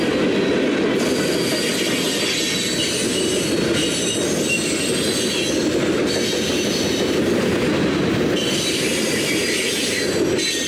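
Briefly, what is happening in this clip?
Freight cars of a Norfolk Southern manifest train rolling past close by: a loud, steady rumble of steel wheels on rail, with high-pitched wheel squeals coming and going.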